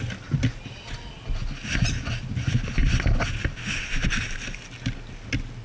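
English setter puppies nosing and licking at a peanut-buttered GoPro close up, with irregular bumps and knocks against the camera.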